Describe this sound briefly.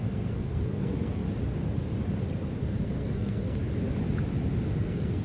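Steady low rushing of wind buffeting the microphone.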